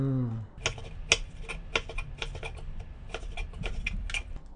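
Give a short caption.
Kitchen knife slicing raw skate on a wooden cutting board.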